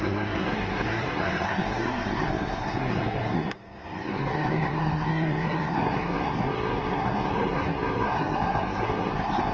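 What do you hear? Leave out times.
Manchester Metrolink tram running along the line, heard from inside: a steady running noise of wheels on rails with a faint low hum.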